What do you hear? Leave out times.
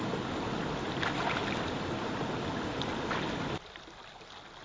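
Shallow river water running over rocks, with hands splashing in the current while washing meat in a bowl.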